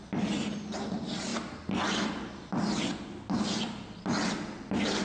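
Chalk scraping on a blackboard as straight lines of a grid are drawn: a series of separate strokes, each starting sharply and fading, about one a second.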